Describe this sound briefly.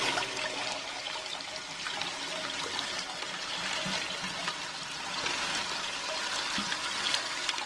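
A 1999 Cisa toilet flushing and its tank refilling through an old float-ball ballcock valve.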